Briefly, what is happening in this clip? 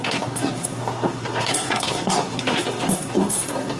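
A dog working a plastic slow-feeder bowl with its snout, nudging the turning lid to reach the kibble: irregular clicks, knocks and rattles of plastic on the bowl and floor, over a steady low hum.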